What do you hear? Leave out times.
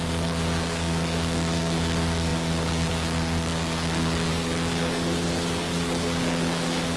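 Easy Glider Pro RC glider's electric motor and propeller running at full power during a climb, a loud steady hum picked up by the onboard camera.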